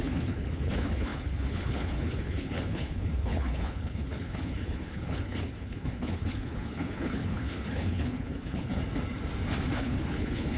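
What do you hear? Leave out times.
Freight wagons loaded with timber logs rolling slowly past, with a steady low rumble and the clickety-clack of wheels over rail joints.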